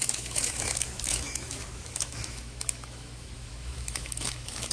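Plastic packets of powdered chocolate drink crinkling as a hand handles them, in bursts during the first second and a half and again near the end, over a steady low hum.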